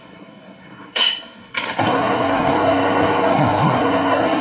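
Home espresso machine's pump pulling a shot: a click about a second in, then the pump starts and hums steadily with an even buzzing drone.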